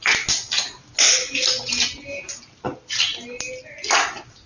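Green slime squeezed and stretched between the hands, giving a string of irregular sticky crackles and small pops.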